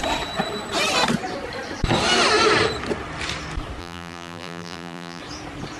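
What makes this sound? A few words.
cordless drill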